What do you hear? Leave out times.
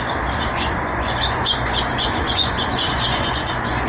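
Small songbirds chirping repeatedly, with short high calls coming in quick runs throughout, over a steady low background noise.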